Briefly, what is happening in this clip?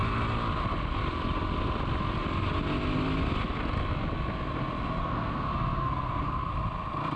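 Honda CRF250 dirt bike's single-cylinder four-stroke engine running under way, its pitch climbing several times as it accelerates.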